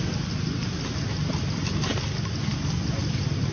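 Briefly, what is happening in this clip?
Steady, high-pitched insect drone over a low background rumble, with a few faint clicks.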